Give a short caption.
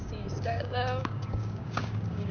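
Tennis ball struck by a racket.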